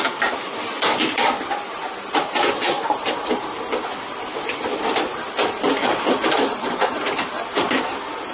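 A hand screwdriver turning a small screw into an aluminium lever frame: irregular small metallic clicks and scratches, with no steady rhythm.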